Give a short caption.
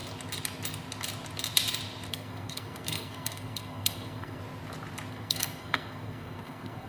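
Irregular small clicks and clinks of metal parts as an Ohlins steering damper is worked into its mount by hand, over a steady low hum.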